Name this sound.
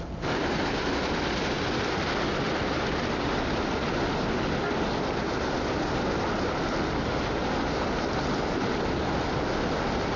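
rushing water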